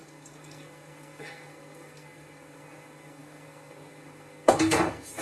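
Steady low hum of a kitchen appliance or mains, then, about four and a half seconds in, a short loud clatter of cookware being handled.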